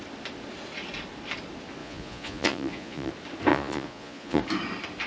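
Scattered light clicks and ticks of rigging wire strands and small metal fitting parts being handled as the strands are worked around a Sta-Lok terminal's former, with three louder clicks in the second half.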